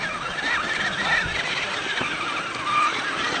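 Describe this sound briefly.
Electric motor and gears of a scale RC crawler truck whining as it climbs a steep slope, the pitch wavering up and down with the throttle.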